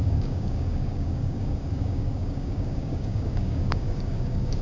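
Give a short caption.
Steady low rumble of a car driving, heard from inside the cabin, with a few faint ticks.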